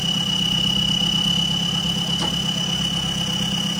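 Off-road 4x4's engine idling steadily, with an insect's steady high-pitched trill over it.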